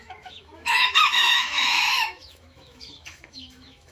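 A rooster crows once, loudly, for about a second and a half starting about half a second in. Hens cluck softly before and after the crow.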